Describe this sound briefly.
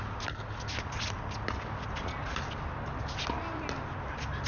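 Pickleball paddles hitting a plastic pickleball back and forth in a doubles rally: a string of sharp pops at uneven spacing, some louder than others.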